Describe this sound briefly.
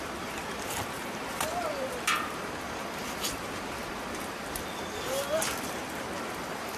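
Raw meat being cut by hand against a large knife blade resting on a stone: a few sharp knocks and scrapes.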